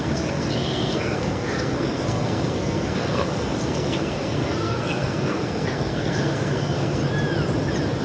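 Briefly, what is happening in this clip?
Outdoor ambience: a steady low rumble with many short, faint chirps and arched whistles from small birds scattered throughout, over a thin steady high tone.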